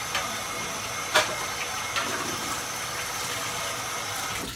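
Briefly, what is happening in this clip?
Kitchen faucet running steadily into a stainless steel sink, with a few short knocks and clinks of items being handled in the basin.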